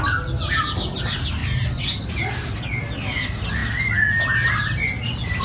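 A chorus of many caged songbirds chirping and calling at once, short overlapping chirps and quick rising and falling notes.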